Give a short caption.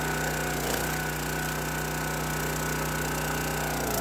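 Small gas engine of a County Line hydraulic log splitter running steadily at full throttle while logs are split. Its note dips briefly a few times.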